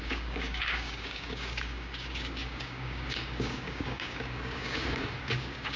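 A sheet of A4 paper being folded and creased by hand: short crackles, rustles and taps as fingers press along the folds. A steady low hum runs underneath.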